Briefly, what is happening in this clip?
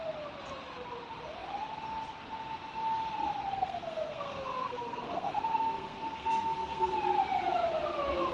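Emergency vehicle siren wailing.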